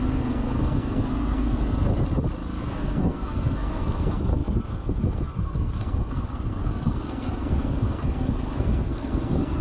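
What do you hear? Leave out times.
Motorcycle engine running under way on a dirt track, with heavy wind rumble on the microphone.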